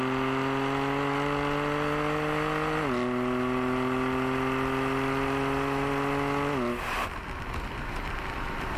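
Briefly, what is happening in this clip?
Exhaust of a BMW M4's twin-turbo straight-six under hard acceleration, heard close to the tailpipes: the pitch climbs in each gear and drops sharply at each upshift.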